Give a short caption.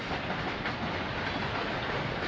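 Intermodal freight train's cars rolling past at close range: a loud rushing rumble with wheels clicking over the rail joints.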